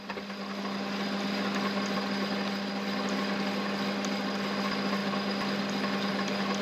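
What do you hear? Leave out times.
Metal lathe running steadily with a constant hum, while a hand file is held against a ring spinning on a ring mandrel, adding an even scraping hiss.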